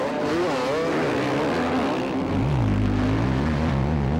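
Motocross motorcycle engine revving, its pitch rising and falling. From about halfway a deeper, steadier engine note comes in and grows louder.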